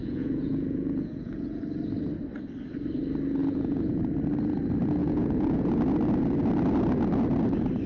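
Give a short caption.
Go-kart engine at high revs, heard from on board.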